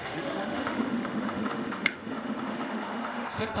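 Ballpark crowd noise, cut by one sharp crack of a wooden bat hitting a pitched baseball about two seconds in.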